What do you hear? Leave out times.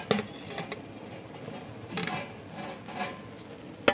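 Metal spoon stirring meat and tomatoes in an aluminium cooking pot, clinking and scraping against the pot a few times.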